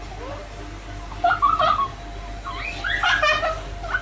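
A young child's high-pitched voice calling out in the background in two short bursts, about one and a half seconds in and again near three seconds in.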